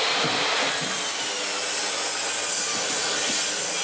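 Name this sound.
jigsaw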